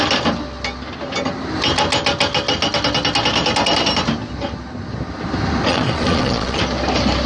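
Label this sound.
hydraulic breaker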